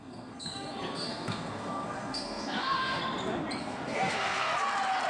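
Live gym sound of a girls' basketball game: the ball bouncing on the hardwood court, short high sneaker squeaks and voices calling out. It cuts in after a brief gap near the start.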